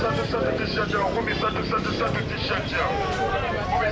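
Busy street-market ambience: several people talking nearby, overlapping, over a steady low rumble of traffic.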